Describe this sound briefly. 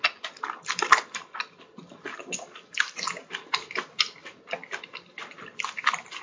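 Close-miked wet chewing and smacking of a mouthful of bibimbap: a dense, irregular run of small moist clicks.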